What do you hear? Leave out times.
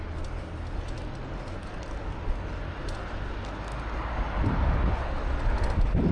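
Street ambience heard while riding along a bike path: a low rumble of road traffic and wind on the microphone.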